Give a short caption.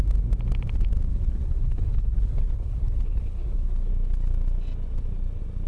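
In-cabin running noise of a Renault Megane 1.5 dCi four-cylinder turbodiesel car driving slowly on a rough road.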